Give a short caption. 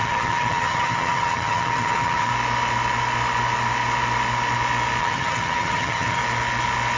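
Vacuum pump running steadily with a constant hum and a high whine, holding the chamber at a deep vacuum of about 15 microns.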